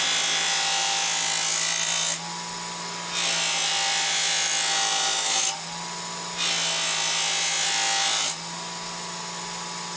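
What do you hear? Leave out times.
Electric bench buffer running steadily with a stitched cloth buffing wheel.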